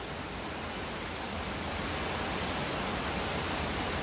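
Steady hiss of outdoor background noise with no distinct events, growing slightly louder about halfway through.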